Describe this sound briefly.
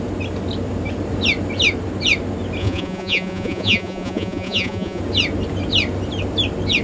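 Black Marans chicks peeping: many short, high, downward-slurred peeps in quick runs, with brief lulls between runs, over a steady low hum.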